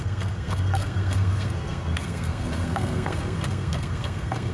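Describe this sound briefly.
Pestle pounding som tam (spicy papaya salad) in a mortar.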